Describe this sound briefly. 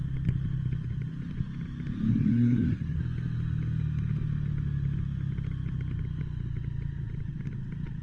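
Mutt Akita motorcycle's single-cylinder engine running at low city speed.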